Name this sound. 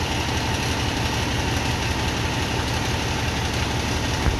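fire engine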